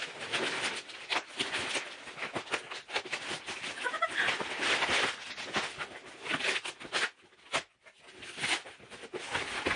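Scissors snipping and scraping through packing tape on a cardboard shipping box, then cardboard flaps being pulled apart, with crackling, rubbing and tearing of tape and cardboard. A brief squeak comes about four seconds in.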